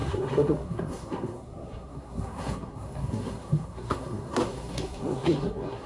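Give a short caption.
Inflated rubber balloons bumping and rubbing as a rabbit pushes them about on carpet.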